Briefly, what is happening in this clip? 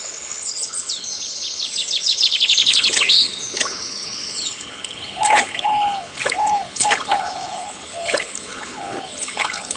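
Several birds chirping and calling over and over.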